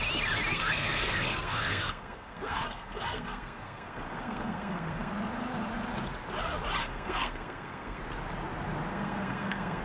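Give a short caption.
RC rock crawler (Traxxas TRX-4 Sport chassis) driving through a stream: a steady electric motor and gear whine that rises and falls with the throttle, over water splashing and churning around the tyres.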